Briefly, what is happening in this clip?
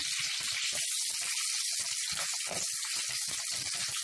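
Green chillies sizzling and crackling in hot oil in a clay pot.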